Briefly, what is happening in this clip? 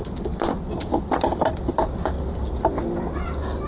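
Ratchet wrench clicking as the bolts on an air compressor head are loosened.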